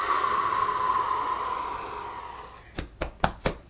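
A person's long, breathy exhale that fades out over about two and a half seconds, the kind of gasp that follows chugging a beer. Then come four quick knocks in under a second.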